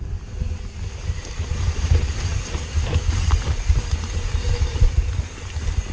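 Wind buffeting the microphone in an unbroken low rumble, over an even rushing hiss and faint rattling from a mountain bike moving over rough ground.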